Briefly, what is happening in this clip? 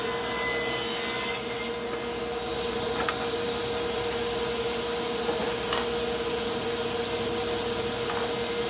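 Table saw running steadily with a constant hum while boards are ripped along the fence.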